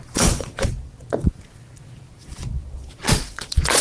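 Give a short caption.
Hand-worked slime (clear slime mixed with metallic eyeshadow) being squeezed, stretched and folded. It gives irregular clusters of crackles and pops as air pockets burst and the slime tears, with a few short pauses when the hands stop.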